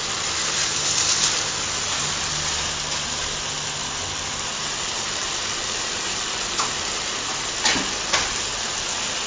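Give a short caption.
Fried beet, carrot and onion in tomato juice simmering and sizzling steadily in a frying pan, with a few sharp pops.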